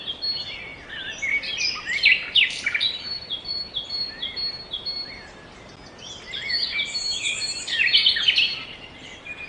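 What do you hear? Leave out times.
Several songbirds chirping and singing.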